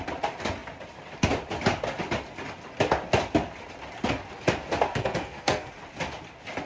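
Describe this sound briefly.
Heavy hail pelting down, heard from indoors behind a window: a dense, irregular clatter of sharp knocks that never lets up.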